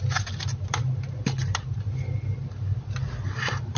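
Scattered light clicks and handling noise from things being clicked loose, loudest about three and a half seconds in.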